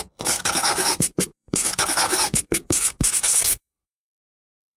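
A pen writing on paper in a quick series of short strokes with brief gaps between them, stopping just under four seconds in.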